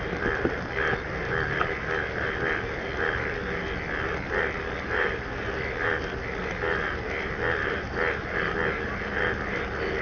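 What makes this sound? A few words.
frogs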